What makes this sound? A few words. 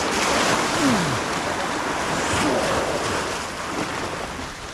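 ocean waves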